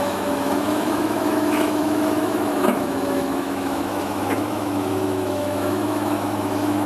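Komatsu PC220 hydraulic excavator working: its diesel engine runs steadily with a hum and tones that shift slightly in pitch as the machine moves. A few light knocks come through, the loudest about two and a half seconds in.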